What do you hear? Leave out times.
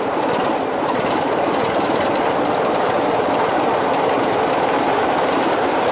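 Class 24 diesel locomotive running steadily at low speed as it passes, with its wheels clicking over the rail joints.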